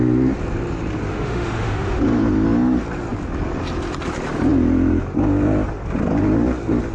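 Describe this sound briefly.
Two-stroke Beta 300 enduro motorcycle engine under hard riding, revving up and down over and over as the throttle is opened and shut, with a few short knocks along the way.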